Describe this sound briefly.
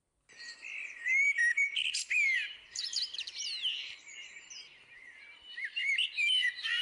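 Songbirds chirping and warbling in several separate stretches, cut apart by short silent gaps.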